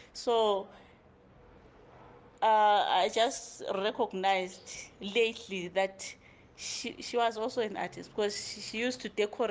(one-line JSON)
{"title": "NGZ back-yard, Makokoba, Bulawayo, Zimbabwe - Nonhlanhla - my gran was a bit of a Tonga...", "date": "2012-10-26 16:30:00", "description": "…we resume our recording with Nonhlanhla at the far end of the back yard, just in front of the care-taker’s house. Nonnie talks about her grandmother who ”was a bit of an artist…”, weaving mats and baskets and introducing the young girl to the traditional patterns in Ndebele and Tonga culture…\nFind Nonhlanhla’s entire interview here:", "latitude": "-20.15", "longitude": "28.58", "altitude": "1351", "timezone": "Africa/Harare"}